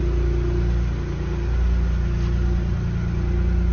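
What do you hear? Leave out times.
Toyota GR Yaris G16E-GTS 1.6-litre turbocharged three-cylinder engine idling steadily from cold, just after fitting Kelford camshafts. The idle is even and smooth, not lumpy.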